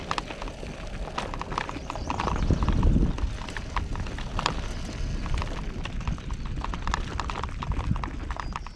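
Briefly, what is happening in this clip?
Footsteps crunching on a dirt and gravel logging road at a steady walking pace.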